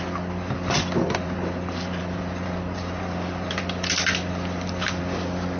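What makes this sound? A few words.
rice cooker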